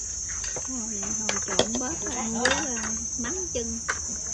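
Steady high-pitched drone of cicadas calling. From about a second in, a person's voice talks indistinctly in the background, and there are a few light clicks.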